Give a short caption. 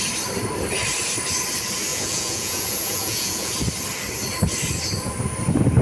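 Passenger train running, heard from an open coach door.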